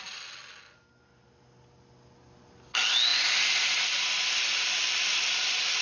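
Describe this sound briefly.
Electric angle grinder grinding on the flange of a cast exhaust manifold.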